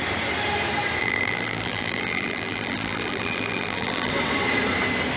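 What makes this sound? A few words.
freight train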